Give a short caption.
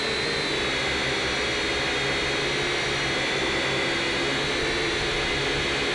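Syma X5C quadcopter's small brushed motors and propellers whining steadily, loud and close as heard through its onboard camera; the pitch wavers a little as the throttle changes.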